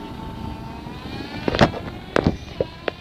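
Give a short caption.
A radio-controlled car's motor whining at a high, steady pitch that slowly rises.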